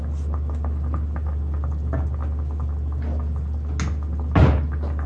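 Chicken curry bubbling at a simmer in a metal pot, with many small crackling pops and a steady low hum underneath. About four and a half seconds in, a spatula stirring the pot gives a short, louder scrape against its side.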